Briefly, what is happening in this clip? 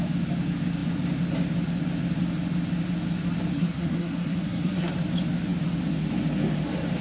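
A Jeep's engine idling steadily with a low, even hum, heard from inside the cab while the vehicle waits in place.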